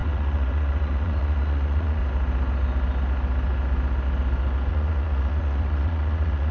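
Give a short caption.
Diesel engines of class 73 electro-diesel locomotives running in a rail yard: a steady deep rumble with faint steady whining tones above it.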